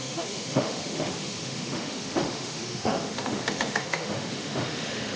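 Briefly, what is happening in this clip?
Heritage electric tram running slowly along street track, heard from the upper deck.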